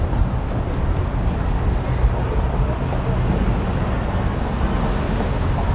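City road traffic: a bus and cars driving past on the street below, a steady low rumble of engines and tyres.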